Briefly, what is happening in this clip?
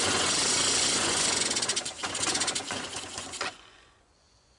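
Wildfire 300 4x4 ATV engine starting on choke.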